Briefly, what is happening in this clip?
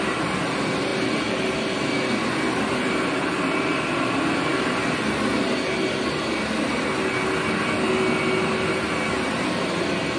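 Workhorse upright vacuum cleaner running steadily as it is pushed over carpet: an even motor noise with a faint steady whine.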